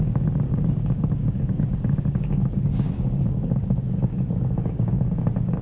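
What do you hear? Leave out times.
Rocket roar of the Falcon 9 first stage's nine Merlin engines in ascent, as the rocket nears maximum dynamic pressure: a steady low rumble with continuous crackling.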